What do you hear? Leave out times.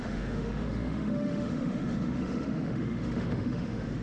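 Hitachi 120 wheel loader's diesel engine running steadily under load, heard from the cab, with a whine that slowly rises and falls in pitch as the loader drives and works its bucket.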